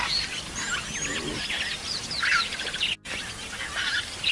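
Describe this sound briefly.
Wild birds chirping and calling, many short, quick chirps and whistles overlapping in a steady chorus.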